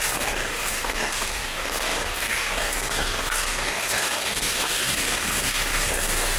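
Heavy rain falling and splashing on surfaces, with many separate drop hits. A low rumble builds near the end.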